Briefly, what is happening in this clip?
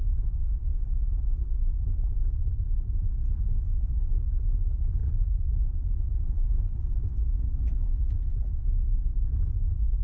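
A 4x4 vehicle driving slowly up a gravel trail: a steady low rumble of the engine and tyres on loose stone, with a faint engine hum above it.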